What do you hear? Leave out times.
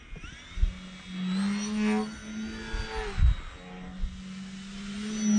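An Edge 540 RC aerobatic plane's electric motor and propeller whining overhead, the pitch swooping up and down again and again as the throttle is opened and closed.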